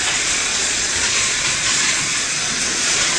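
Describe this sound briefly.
Steady faint background hiss with no distinct events.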